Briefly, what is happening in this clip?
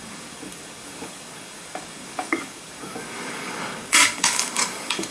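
Pliers and a steel fishing hook handled while stainless steel wire is twisted around the hook's eye.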